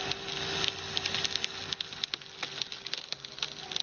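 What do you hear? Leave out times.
A car's shattered laminated windshield crackling in many irregular sharp clicks as it is worked by hand, over a steady hum.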